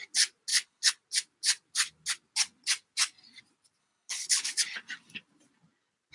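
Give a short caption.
Paper being handled and rubbed on a craft desk: irregular rustling and shuffling.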